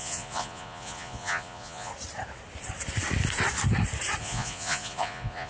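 A small Jack Russell–Chihuahua mix dog scampering on grass during a game of fetch. There are soft thuds, bunched together about three to four seconds in, and a few sharp clicks.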